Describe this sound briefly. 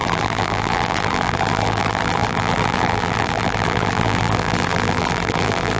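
Heavy diesel engine of earthmoving machinery running steadily under load.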